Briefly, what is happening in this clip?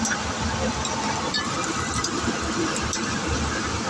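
Chopsticks clicking and clinking against a stainless steel wok while tossing stir-fried noodles: a handful of sharp, scattered clicks.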